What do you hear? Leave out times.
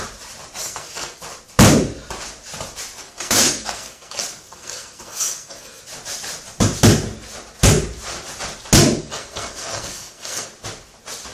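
Strikes in boxing gloves landing on focus mitts.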